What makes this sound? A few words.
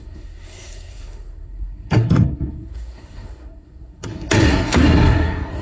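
door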